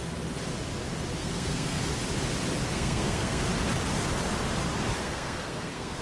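Rough sea rushing and breaking along the side of a moving ship, heard as a steady rushing noise mixed with wind, swelling a little in the middle.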